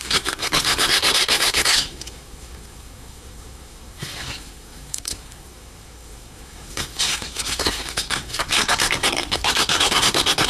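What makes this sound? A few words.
sandpaper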